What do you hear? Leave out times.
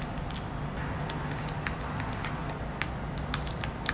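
Metal fork mashing banana in a glass bowl.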